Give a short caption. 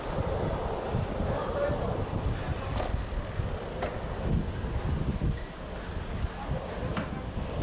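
Wind rushing over an action camera's microphone as a 29-inch mountain bike rolls along city streets, with tyre noise and frequent sharp knocks and rattles from the bike over bumps.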